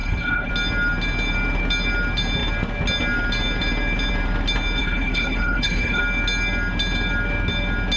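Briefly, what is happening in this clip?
Plymouth gasoline switcher locomotive's engine running steadily.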